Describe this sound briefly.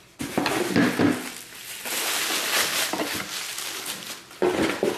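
Bubble wrap and plastic packaging crinkling and rustling as vacuum cleaner parts are unwrapped by hand, with a few sharp knocks of hard plastic parts being handled.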